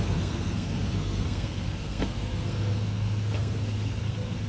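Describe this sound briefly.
Narrow-gauge diesel railcar running as it pulls away with its trailer and van.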